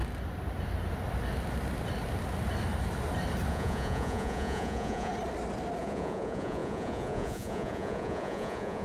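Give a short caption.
BNSF freight train of flatcars loaded with military vehicles passing close by.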